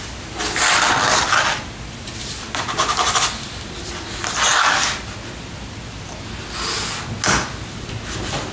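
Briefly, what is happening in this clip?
Pencil drawing lines along a ruler on a canvas: a few short scratching strokes.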